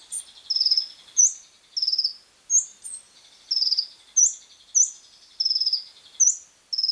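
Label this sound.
lovebird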